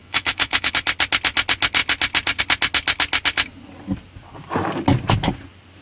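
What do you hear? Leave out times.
Raven HPA engine clicking as its trigger is worked: single clicks and short quick strings.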